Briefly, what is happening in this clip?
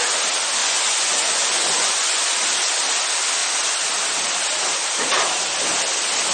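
Steady hiss of rushing water in a log-flume ride's channel.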